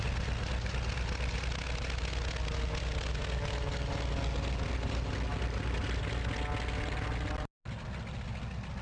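Vought F4U Corsair's big radial piston engine running at taxi power as the fighter rolls close past, a loud, steady, deep rumble. After a short break near the end, a more distant radial engine of a taxiing Wildcat fighter, somewhat quieter.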